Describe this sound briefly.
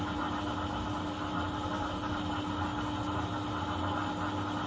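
Candy CS1292D3 front-loading washing machine in its first rinse, the drum tumbling a wet load.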